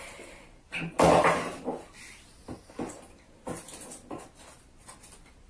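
Paper rustling and small clicks and taps of craft materials being handled on a table, with one louder rustle about a second in.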